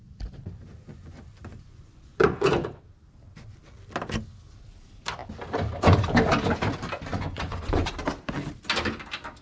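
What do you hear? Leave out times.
Plastic trunk trim panel on a Nissan Gloria being pulled free and handled.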